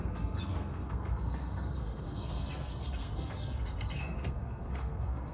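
Steady low rumble of a gas-fired home foundry furnace burning, with small birds chirping over it.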